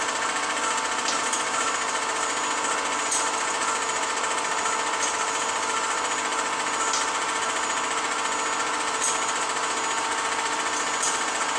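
Film projector running steadily, its motor and shutter mechanism making an even rapid clatter with a steady hum, and a light click about every two seconds.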